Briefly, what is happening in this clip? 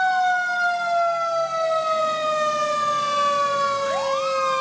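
Several fire engine sirens wailing at once, each rising quickly and falling slowly, out of step with one another, over truck engine rumble.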